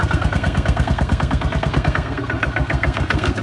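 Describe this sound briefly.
Kubota two-wheel walking tractor's single-cylinder diesel engine running with a rapid, even chugging beat while pulling a trailer.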